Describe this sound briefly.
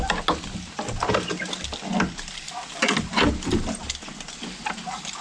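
Wooden plank door of a log hut being latched and locked.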